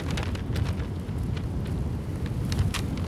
Sasino, at the beach - solo for a magazine
a short solo for a magazine fluttering in the wind. manipulating the position, grip as well as folds of the pages in order to obtain various flapping sounds.